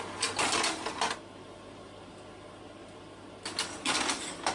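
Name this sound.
typing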